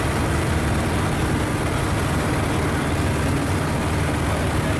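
Light aircraft engine and propeller running steadily on a landing approach, a low, even drone.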